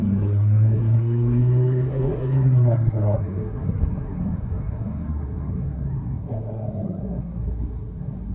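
Mazda Demio XD's 1.5-litre four-cylinder turbodiesel, heard from inside the cabin under hard acceleration with the pedal pressed down. The engine note climbs for about three and a half seconds, drops back, then climbs again from about six and a half seconds in.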